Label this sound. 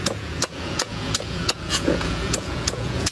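knife chopping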